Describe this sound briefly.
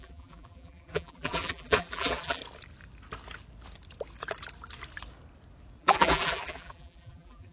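Water splashing and sloshing in a plastic bucket as a caught fish is handled in it.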